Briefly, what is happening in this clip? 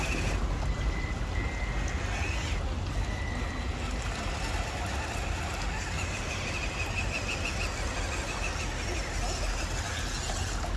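Traxxas TRX4M 1/18-scale RC crawler driving slowly through shallow wet mud: a steady wet, trickling wash from the tyres churning the mud and water, with a faint high whine that comes and goes.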